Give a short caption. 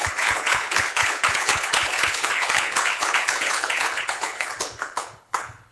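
Audience applauding.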